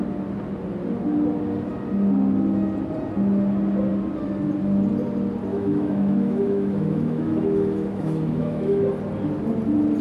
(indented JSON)
{
  "title": "Domplatz, Salzburg, Österreich - Domplatz Salzburg",
  "date": "2021-02-23 15:13:00",
  "description": "Domplatz Salzburg. Streetmusician Harp. People talking.",
  "latitude": "47.80",
  "longitude": "13.05",
  "altitude": "433",
  "timezone": "Europe/Vienna"
}